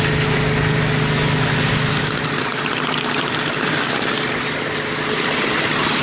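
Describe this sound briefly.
Pressure washer running steadily, driving a rotating flat surface cleaner that sprays water onto a concrete sidewalk, with a constant hiss of water on the slab.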